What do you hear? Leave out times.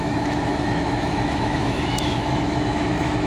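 Indian Railways WDM-3D diesel-electric locomotive running as it hauls a passenger train out along the platform, a steady engine hum.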